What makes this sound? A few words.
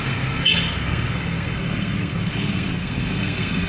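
road traffic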